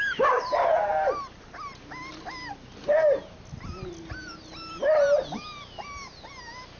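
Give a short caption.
Beagle puppies yapping: about a dozen short, high yelps and barks, scattered irregularly with pauses between.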